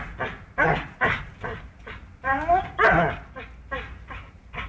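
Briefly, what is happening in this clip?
Pit bull vocalizing while it hangs from a rope toy by its jaws.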